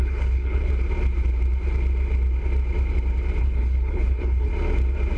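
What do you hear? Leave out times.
Motorcycle riding at highway speed: a steady, loud low rumble of wind and road noise.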